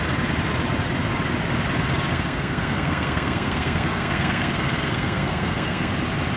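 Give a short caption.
Passenger train coaches rolling slowly past, a steady rumble of steel wheels on the rails.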